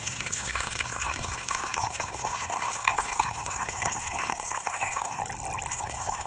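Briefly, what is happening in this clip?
A thin, steady stream of water from a sprayer bottle's nozzle trickling onto soil substrate, soaking it so the water seeps down.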